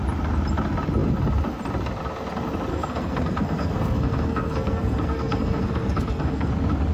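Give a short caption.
Komatsu crawler bulldozer's diesel engine running steadily under load as it pushes dirt.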